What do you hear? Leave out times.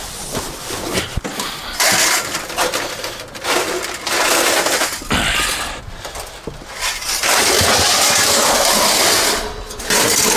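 Scrap being handled and pulled apart: irregular rustling, scraping and clattering of metal and plastic.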